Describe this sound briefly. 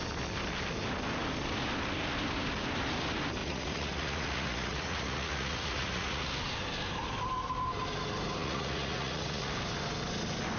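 Kart engine running hard at racing speed, heard from on board, its pitch rising on the straights and dropping off into the corners several times.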